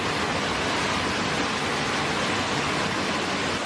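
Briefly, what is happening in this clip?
Steady, loud rushing noise that holds unchanged without a break.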